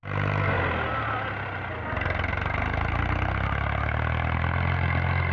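Massey Ferguson MF 240 tractor's three-cylinder diesel engine running while the front blade pushes earth. About two seconds in it gets louder with a fast, even beat.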